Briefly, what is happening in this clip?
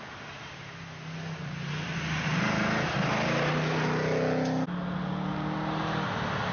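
Plymouth Valiant rally car at speed on a gravel stage, passing several times: its engine revving up and falling back as it swells in and fades, with the hiss of tyres on gravel. The sound changes abruptly between passes.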